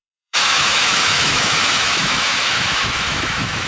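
Loud steady hiss of steam escaping from a standing steam locomotive. It cuts in suddenly after a moment's silence near the start and eases slightly toward the end.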